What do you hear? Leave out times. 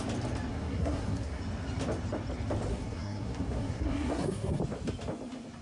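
Keifuku Electric Railroad (Randen) tram running, heard from inside the car: a steady low running noise with irregular clacks of the wheels over the rail joints.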